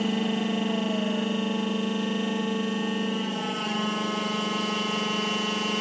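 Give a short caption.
Hydraulic power unit of a Rotek Pile Turner 900 running with a steady hum while the turner's frame rotates back upright.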